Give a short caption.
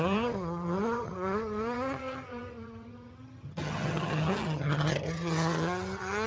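Ford Escort Mk2 rally cars taken hard through a tight junction one after another. Each engine note drops on braking and climbs again as the car powers out, with tyres squealing as the cars slide. The sound breaks off sharply several times where one car's pass gives way to the next.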